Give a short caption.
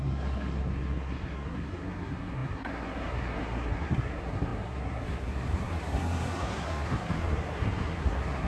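Twin-engine jet airliners on final approach passing low overhead, a steady jet rush that builds as each comes closer.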